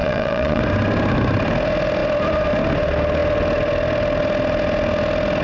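A vehicle's engine running at a steady speed, very loud and close to the microphone, with a constant high tone over the engine noise and no revving.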